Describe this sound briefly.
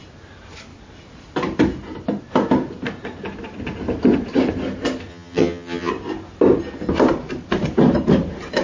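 Knocks, bumps and clatter of an old weathered wooden porch swing being carried, set down on a wooden workbench and handled: irregular bursts of wood-on-wood knocks with quieter stretches between.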